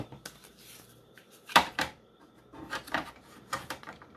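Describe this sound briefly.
Single-serve plastic coffee pods being handled and set into a pull-out storage drawer: irregular clicks and clatter with short stretches of rustling.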